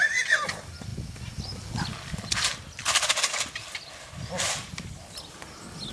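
A horse whinnying briefly at the start, then a young Lusitano's hooves trotting on arena sand, with two or three short breathy bursts near the middle.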